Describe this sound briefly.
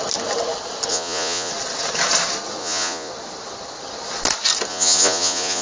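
Metal chassis and parts of a Collins altitude controller knocking and clicking as the opened unit is handled and turned over.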